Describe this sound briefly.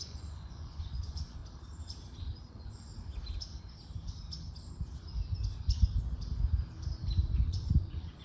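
Small birds chirping and twittering, many short calls over one another, with low rumbling gusts of wind noise that swell several times.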